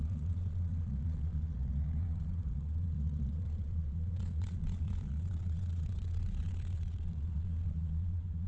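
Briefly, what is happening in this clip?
Steady low rumble of a column of motorcycles riding past on a highway, mixed with car and truck traffic, with a few brief higher-pitched engine notes over it.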